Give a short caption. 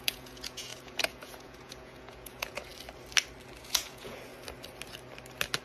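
Paper and cardboard packaging being handled and carefully opened by hand: irregular crinkling, small tearing and scattered clicks, with no steady rhythm.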